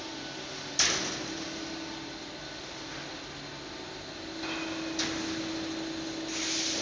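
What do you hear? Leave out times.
Thick-steel coil cut-to-length line running.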